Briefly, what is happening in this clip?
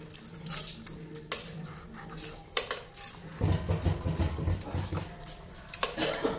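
Spoons clicking and scraping on a steel plate and a plastic plate as noodles are scooped up and eaten, in scattered short clinks.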